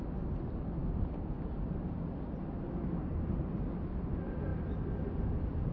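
Outdoor city street ambience: a steady low rumble of passing traffic.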